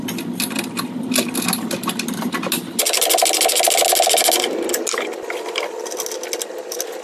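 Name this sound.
ratchet wrench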